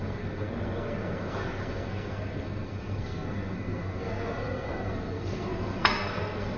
Tarifa, harbour, waiting for the speed ferry
4 April 2011, 09:30